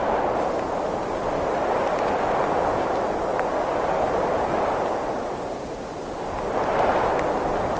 Hures-la-Parade, France - Wintry wind
A wintry wind in the firs. In the denuded lands, this morning is quite hostile.